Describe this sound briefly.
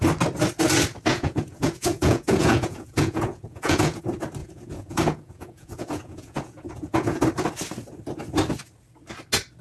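Irregular clicks, taps and scrapes of thin sheet-metal cover plates being slid and pressed into place on a microwave's housing.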